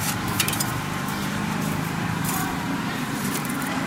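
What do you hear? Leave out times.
Thin metal reballing stencil sheets being handled, giving a few faint light clicks over a steady low hum.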